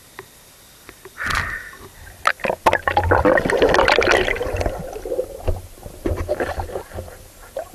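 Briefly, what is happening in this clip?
Muffled underwater sound of a diver moving among river rocks.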